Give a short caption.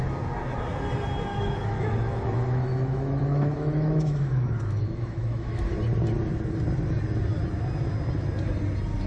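Slingshot ride's machinery humming steadily as the capsule is lowered back to the platform.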